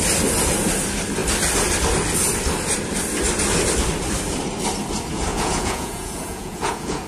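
Covered hopper wagons of a freight train rolling past at close range, wheels rumbling on the rails with irregular clicks over the joints. The noise fades over the last few seconds as the tail of the train moves away.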